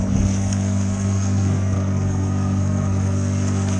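Small outboard motor on an inflatable boat running at a steady cruising speed, its note holding one even pitch throughout.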